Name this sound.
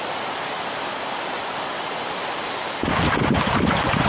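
insect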